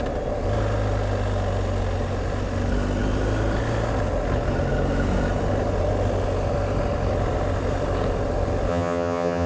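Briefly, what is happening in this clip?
BMW R1250 GS Adventure's boxer-twin engine running steadily under way.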